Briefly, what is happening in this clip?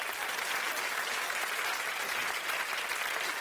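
Studio audience applauding, a dense, steady clatter of many hands clapping.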